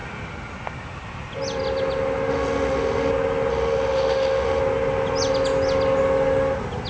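Norfolk Southern locomotive's air horn, a chord of several notes, sounds one long blast of about five seconds beginning a little under one and a half seconds in. This is the warning for the grade crossing. Birds chirp in short bursts several times.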